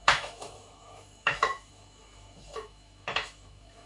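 Wooden spoon tapping and scraping against a plastic slotted spoon, knocking fried almond slivers off it: a few sharp taps, some in quick pairs, spaced about a second apart.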